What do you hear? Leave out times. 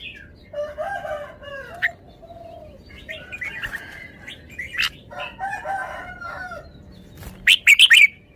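Red-whiskered bulbul singing.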